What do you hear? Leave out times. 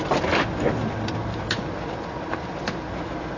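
A screwdriver backs the cover screws out of a metal power-supply chassis. Scattered sharp metallic clicks and scrapes come singly and in short clusters as the screws come loose and are set down on a wooden bench.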